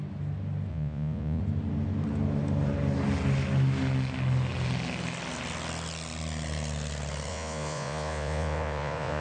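Three vintage Czech twin-engined light aircraft (a Let L-200D Morava, an Aero Ae-45S and an Aero Ae-145) flying past low together, their propeller-driven piston engines droning. The engine sound swells to its loudest about three and a half to four and a half seconds in, then the pitch drops as they pass and the drone carries on.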